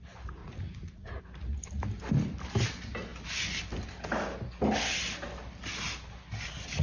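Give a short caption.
Dogs and puppies moving and playing on a tiled floor: a run of short rustles and scuffs with a few light knocks.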